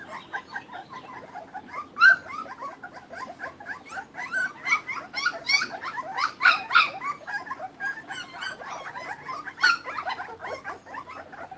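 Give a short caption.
Young Kuvasz puppies whimpering and squealing in bunches of short high-pitched cries.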